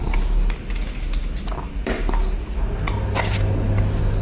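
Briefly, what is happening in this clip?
Minchiate Fiorentine tarot cards being dealt from the deck and laid on a cloth, with about five sharp card snaps and taps spread out.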